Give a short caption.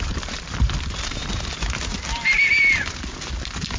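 A flock of sheep on the move along a stony trail: hooves scuffing and clicking on rock, with about five short, high, rising whistle-like calls.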